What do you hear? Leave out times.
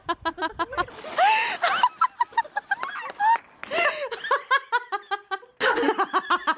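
A woman laughing hard in rapid, high-pitched fits of quick repeated ha-ha pulses, breaking off and starting again several times.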